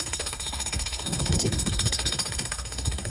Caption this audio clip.
Sound effects > Other mechanisms, engines, machines
Jackhammer noise in Calanques National Park.
jackhammer, noise